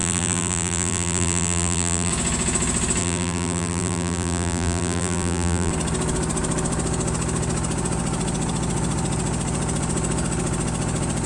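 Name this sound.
boat engine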